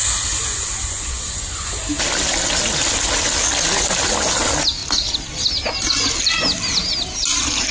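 Watery fish and spinach curry bubbling in an iron kadai over a wood fire, with a spatula clicking against the pan a few times. Birds chirp in the background during the second half.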